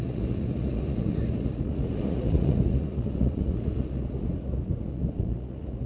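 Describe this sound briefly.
Wind rushing over the camera microphone of a paraglider in flight, a steady low rumble.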